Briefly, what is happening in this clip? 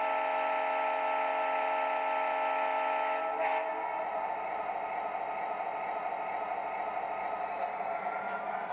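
Onboard sound system of an MTH O-gauge CSX SD40-2 model diesel (Proto-Sound 2.0) playing a diesel engine idling steadily.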